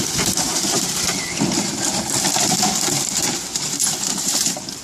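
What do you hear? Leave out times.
Mobility-scooter electric drive running as a small homemade car creeps through dry grass and brush, with irregular rustling and crackling of vegetation brushing against it.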